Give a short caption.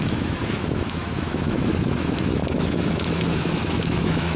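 Subaru WRX STI's turbocharged flat-four engine idling steadily, heard from behind the car at its exhaust.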